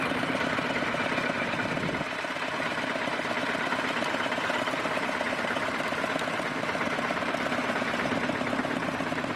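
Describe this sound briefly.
Single-cylinder diesel engine of a Kubota two-wheel walking tractor running as the tractor churns through mud, its sound changing abruptly a few times.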